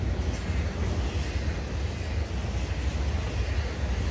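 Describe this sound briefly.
Florida East Coast Railway freight train's double-stack intermodal container cars rolling past at speed: a loud, steady low rumble of wheels on rail with scattered sharp clicks.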